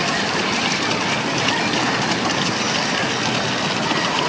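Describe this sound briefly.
Small garden fountain jet splashing steadily into its stone basin, with faint voices in the background.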